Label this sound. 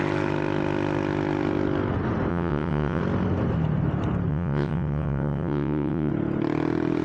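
motorcycle engine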